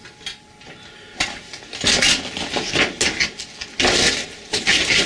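Footsteps on loose rock rubble on a mine tunnel floor: a couple of light clicks at first, then steady steps a little under one a second from about a second in.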